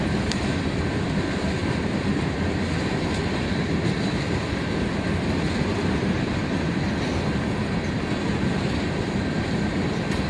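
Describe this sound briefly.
Freight train rolling by: a steady rumble of wheels on rail.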